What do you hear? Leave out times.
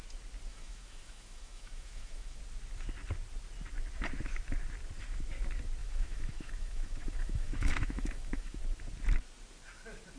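Handling noise from a body-worn camera as its wearer moves and clambers: a steady low rumble of the camera jostling and rubbing.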